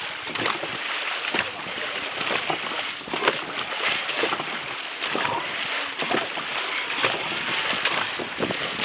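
Dragon boat paddles dipping and splashing through the water in a steady stroke rhythm, a little faster than one stroke a second.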